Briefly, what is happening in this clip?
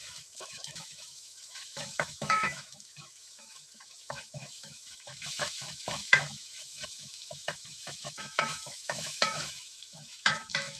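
Wooden spatula stirring and scraping scrambling eggs in a stainless steel pot, with irregular knocks against the pot's side, over a light sizzle of frying.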